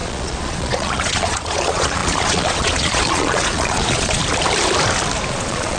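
Seawater splashing and sloshing as a gutted fish is swished and rinsed by hand in shallow water at the shore, starting about a second in and easing off near the end, over a steady wash of surf.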